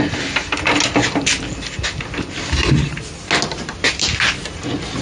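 Sparse light clicks and knocks, roughly a second apart, from handling the plastic covers and drum units of an opened Oki laser printer.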